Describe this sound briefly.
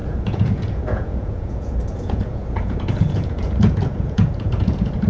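Typing on a computer keyboard.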